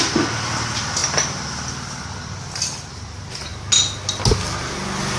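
A few sharp metal clinks and knocks as tools and parts of a small stationary engine's flywheel are handled, over a steady low hum.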